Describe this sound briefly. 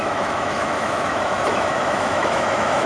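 InterCity 125 high-speed train moving slowly past, its wheels clicking over the rail joints.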